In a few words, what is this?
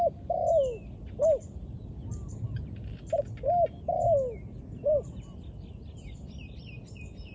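dove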